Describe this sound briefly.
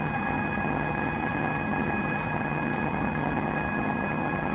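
Electrosurgical unit giving its steady high two-note activation tone while the needle handpiece is applied to the mole's base, over a steady electrical hum.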